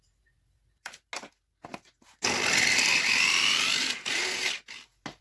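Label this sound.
food chopper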